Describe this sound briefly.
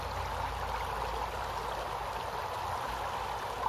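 Shallow stream running fast over stones.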